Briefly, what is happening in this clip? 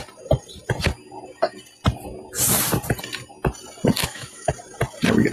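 Irregular light clicks and taps of a stylus on a tablet screen while lines are drawn.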